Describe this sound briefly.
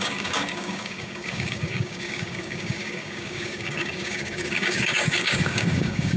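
Chairlift running, with a faint steady hum.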